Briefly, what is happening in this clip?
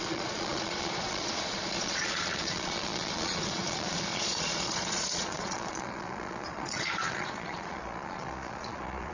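Water poured in a stream into a pressure cooker full of soaked basmati rice and sweet corn, splashing and trickling, with a few brief louder splashes.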